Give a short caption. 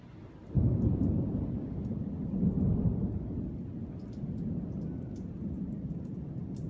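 Thunder from an approaching lightning storm.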